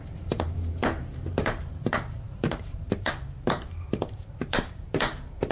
high heels on exterior
footsteps, ground, steps, walking, walks